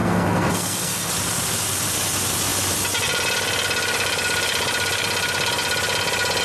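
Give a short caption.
Drill rig running and boring through frozen ground, with compressed air blowing out the cuttings.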